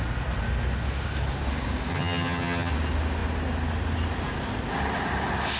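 Diesel engine of a heavy TADANO truck crane running steadily, its low note easing about four seconds in, with a short hiss near the end.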